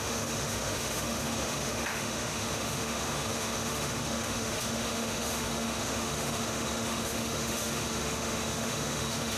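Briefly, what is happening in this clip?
Steady hum of fan machinery with a low, even drone, under a few light clicks of metal baking trays being handled at a convection oven.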